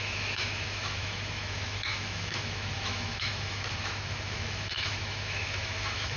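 Light, scattered clicks and ticks of hands and tying thread at a fly-tying vise during a whip finish, about seven in all and unevenly spaced, over a steady low hum.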